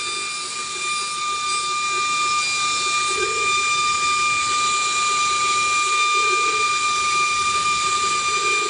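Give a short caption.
High-speed milling spindle with a small end mill cutting a pattern into a brass plate: a steady whine with high cutting hiss.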